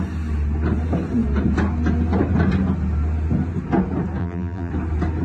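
Caterpillar tracked excavator running, its diesel engine giving a steady low hum while the boom and bucket move, with irregular sharp metal clanks and knocks from the working arm.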